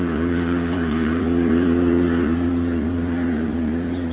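GE Hotpoint tube television running with no programme sound: a steady low buzz and hiss from its speaker, the low-level vertical buzz that leaks through while the audio is dead. A broader rushing noise swells and fades over it about two seconds in.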